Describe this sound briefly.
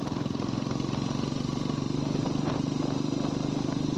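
Motorcycle engine running at road speed.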